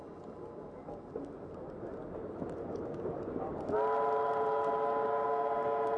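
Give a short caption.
Chime steam whistle of Baldwin 2-8-0 steam locomotive No. 734, several notes sounding together as one chord.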